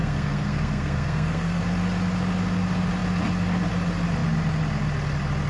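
Diesel engine of an Escorts Digmax backhoe loader running steadily while its backhoe arm works, the pitch lifting slightly about a second in and settling back near the end.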